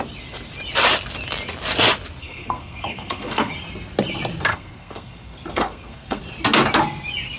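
Irregular scrapes, rustles and knocks of a wiring harness being fed along a skid steer's lift arm and rubbing against its metal frame, the loudest knock about two-thirds of the way in.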